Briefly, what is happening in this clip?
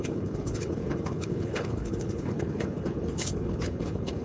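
Hoof trimming on a horse's overgrown hoof: hoof knife and nippers scraping and clipping the horn in many short sharp clicks and scrapes, over a steady low rumble.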